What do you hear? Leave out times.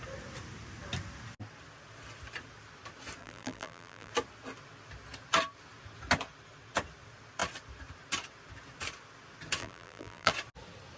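Pickaxe and mattock blades striking packed earth and stones in irregular chops and sharp clicks, over a steady background hiss.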